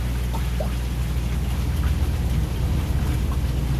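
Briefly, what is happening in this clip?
Water splashing steadily into a koi tank, a continuous rushing patter over a steady low hum.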